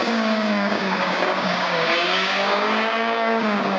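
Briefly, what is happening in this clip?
Tuned Autobianchi A112's small inline-four engine being revved hard and let off again and again.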